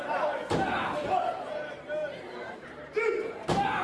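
Two sharp impacts from pro wrestlers grappling in the ring corner, about three seconds apart, over spectators talking and calling out.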